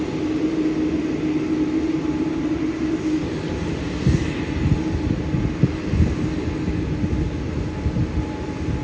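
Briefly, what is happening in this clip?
Boeing 787-9 airliner's jet engines running at ground idle with a steady hum, a low rumble swelling and fading a couple of times.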